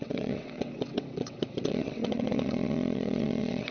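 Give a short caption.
KTM Freeride 250R two-stroke dirt-bike engine running at low, uneven revs that rise and fall as the bike picks its way over rough ground.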